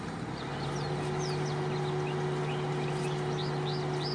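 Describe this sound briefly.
Clusters of short, high chirps: the bird-like twittering of an African wild dog pack.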